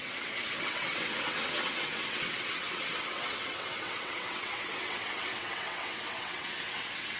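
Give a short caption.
Battery-powered Plarail (Tomy Trackmaster) toy trains running on plastic track.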